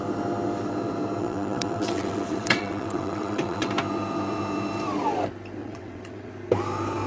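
DeLonghi Magnifica Evo ECAM 290.61 espresso machine running its start-up self-test: an internal motor whines steadily with a few clicks. The motor winds down with a falling whine about five seconds in, then starts again over a second later.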